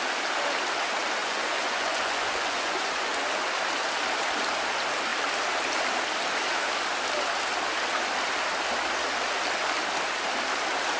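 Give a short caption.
Steady rushing of a shallow, fast river flowing over a rocky bed.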